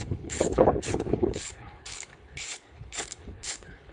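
Ratchet driver clicking at about two clicks a second as it undoes the small bolt on a lawnmower's air filter cover, after louder scraping and knocks of the socket on the bolt in the first second and a half.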